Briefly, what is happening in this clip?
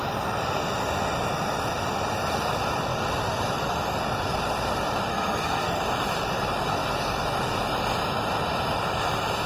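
Blow torch flame hissing steadily while it burns oil and carbon out of a clogged two-stroke spark arrestor screen.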